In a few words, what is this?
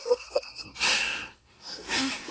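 laughter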